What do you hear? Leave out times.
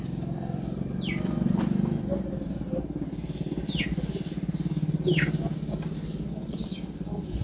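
Background farmyard birds: a low murmur of chickens clucking.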